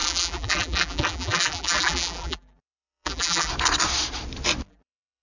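A fountain pen nib scratching across paper in quick writing strokes. It stops briefly about two and a half seconds in, resumes, and stops again about a second before the end.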